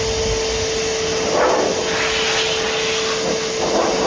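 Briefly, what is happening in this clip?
Titan TTB350VAC 1300 W wet-and-dry vacuum running on its blow function: a steady motor drone with a constant whine, blowing high-speed air to clear leftover water from the engine bay. The rush of air swells in several brief louder gusts as the nozzle moves over the surfaces.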